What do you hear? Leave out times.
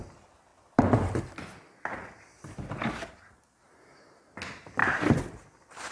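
Unpacking from a cardboard box: cardboard packing rustling and scraping, plastic wrapping crinkling, and a string of knocks and thunks as a wrapped tubular metal handle frame is lifted out.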